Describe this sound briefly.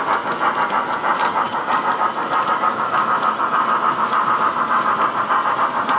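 Steam exhaust chuffs of a Crosti-boilered BR 9F 2-10-0, played by the model's DCC sound decoder through its small speaker, beating steadily as the locomotive works its freight train.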